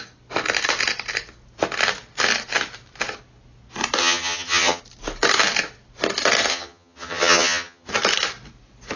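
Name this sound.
sand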